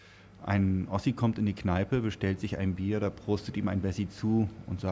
schattin - im waldhotel
Produktion: Deutschlandradio Kultur/Norddeutscher Rundfunk 2009
Lüdersdorf, Germany, 8 August 2009, 21:55